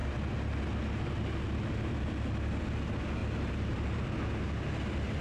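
Steady, loud drone of a skydiving jump plane's engine and propeller, heard from inside the cabin, with a low even hum beneath a wide rushing noise.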